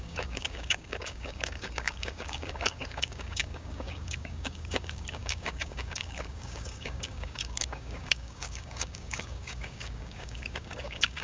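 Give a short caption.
Close-miked chewing with many small wet clicks and smacks from a person eating grilled chicken and shredded green papaya salad by hand, over a steady low rumble.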